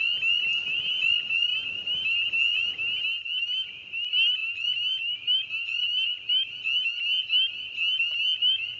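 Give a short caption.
A chorus of spring peepers: many male frogs giving short, high, rising peeps that overlap into a steady chorus.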